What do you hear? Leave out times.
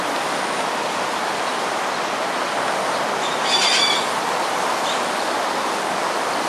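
Steady outdoor background hiss.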